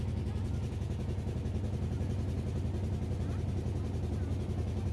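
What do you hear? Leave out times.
Engine of a motorized wooden river boat running steadily with a rapid, even putter.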